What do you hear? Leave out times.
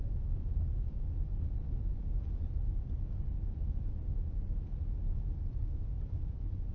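Car driving along a paved road, heard from inside the cabin: a steady low rumble of engine and tyres.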